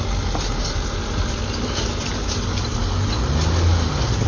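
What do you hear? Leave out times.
A motor vehicle's engine running with a steady low rumble.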